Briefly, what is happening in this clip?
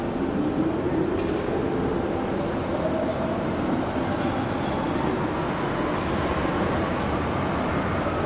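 DUEWAG U2-type light-rail train pulling out of an underground station, its traction motors whining in a smoothly rising tone as it accelerates away over a steady rumble of wheels on rail.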